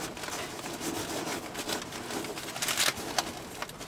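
Plastic bubble wrap and loose packing peanuts crinkling and rustling as a wrapped item is pulled out of a cardboard shipping box, with a louder crackle about three seconds in.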